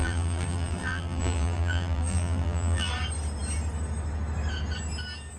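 Passenger train moving slowly through a station, its wheels giving short high squeals on the rails over a steady low rumble.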